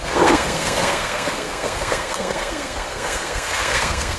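Water splashing and churning as a waterbuck thrashes in a river under attack from crocodiles, with wind buffeting the microphone. A short loud burst comes about half a second in.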